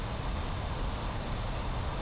3 minute recording of my back garden recorded on a Yamaha Pocketrak
Solihull, UK